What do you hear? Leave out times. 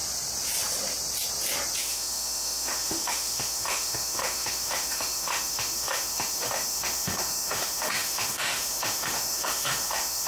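Insects chirring steadily at a high pitch.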